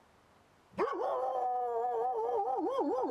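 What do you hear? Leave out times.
A dog howling.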